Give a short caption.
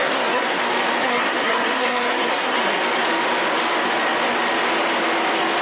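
Detroit Diesel 125 diesel generator set running at a steady speed: a loud, even drone with a few steady humming tones that does not change.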